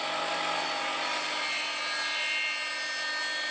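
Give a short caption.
DeWalt compound miter saw cutting a 3-inch PVC 90-degree elbow in half.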